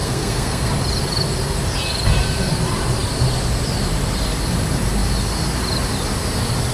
Paper Dome, Taomi, Nantou County - Birds singing
Birds singing, Bell hit, A small village in the evening
Zoom H2n MS+XY
Puli Township, 桃米巷54號, 11 August 2015